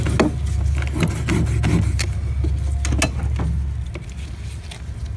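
Knife cutting and scraping as skin and meat are worked off an iguana leg on a plastic cutting board, with scattered small clicks and scrapes. A low steady hum runs underneath and fades out about four seconds in.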